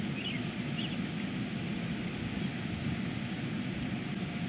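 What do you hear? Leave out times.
Ospreys chirping in four short series of quick, high, whistled notes, over a steady low rumbling background noise.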